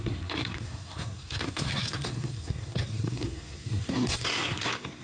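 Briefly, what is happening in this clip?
Dry sticks and brush crackling and snapping in irregular sharp cracks as they are handled and trodden on.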